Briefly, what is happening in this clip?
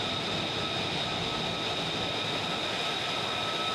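Lockheed Martin F-35A's single Pratt & Whitney F135 turbofan.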